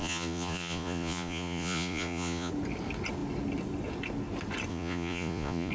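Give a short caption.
A person chewing and biting McDonald's fast food close to the microphone: irregular small wet clicks and crunches.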